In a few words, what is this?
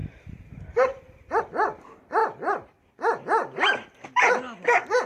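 dog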